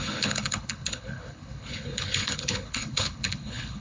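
Typing: a string of quick, irregular taps and clicks, in two bursts, one early and one in the second half.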